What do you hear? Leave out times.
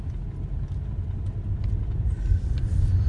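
Low rumble of a car driving slowly over a snow-covered road, heard from inside the cabin.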